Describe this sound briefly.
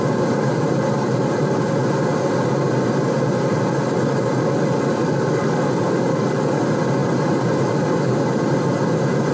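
Steady white noise: an even, unchanging rushing hiss, heaviest in the low-middle range and duller higher up.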